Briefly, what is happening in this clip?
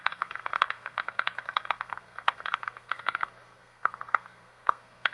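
Fast, continuous typing on the TX66 custom mechanical keyboard after its switches and stabilizers have been lubed: a dense stream of key clacks, broken by a few short pauses.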